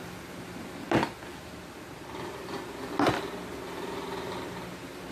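Latches of a hard black plastic carrying case snapping open, two sharp clicks about two seconds apart, with faint handling of the case between them.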